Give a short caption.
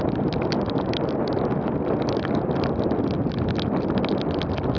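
Cycling in the rain, heard through a bike-mounted action camera: a steady rushing noise of wind and wet road, with many sharp, irregular taps throughout.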